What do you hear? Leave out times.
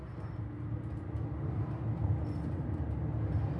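Inside a trolleybus standing at a stop: a steady hum.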